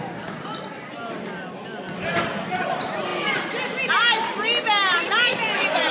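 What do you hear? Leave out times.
Basketball game on a hardwood gym floor: the ball bounces and sneakers squeak in quick chirps as players move.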